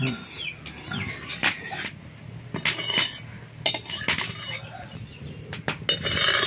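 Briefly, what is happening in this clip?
Steel spatula and bowl clinking and knocking against a metal karahi as oil is poured into the pan and spread, in scattered sharp strikes.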